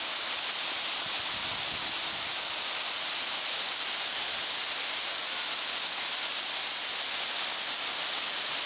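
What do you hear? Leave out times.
Waterfall cascading down a stepped rock face in full monsoon flow: a steady, loud rush of falling water.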